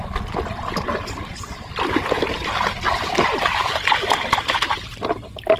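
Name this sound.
water splashing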